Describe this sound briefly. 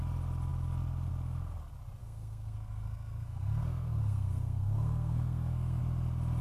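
BMW Airhead air-cooled flat-twin motorcycle engine running at low speed in stop-and-go traffic.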